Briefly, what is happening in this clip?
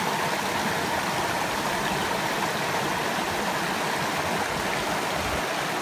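Small rocky river rushing steadily over a riffle of stones, a constant splashing rush of white water.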